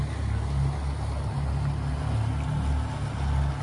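Twin Yamaha 200 hp outboard motors running as the boat moves through the water: a steady low rumble that swells and eases slightly, under an even rush of water and wind noise.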